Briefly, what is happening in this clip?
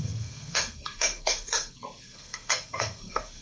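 Irregular sharp clicks and small taps of hands handling parts on an opened laptop's motherboard, some coming in quick pairs and clusters.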